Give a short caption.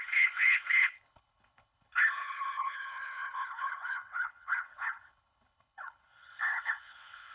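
Recorded eagle calls played through a laptop speaker: quick high chittering runs that fall in pitch, and a long downward-sliding scream.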